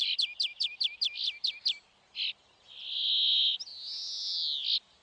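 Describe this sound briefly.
Small songbirds singing and calling: rapid trills, notes that rise and fall, and short chirps, in loud phrases with short pauses between.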